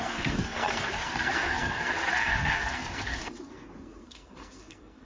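Squeegees and brooms pushing wet flood mud along the pavement, a scraping, sloshing noise with some low thuds. About three and a half seconds in it drops to a much quieter stretch with a few light knocks.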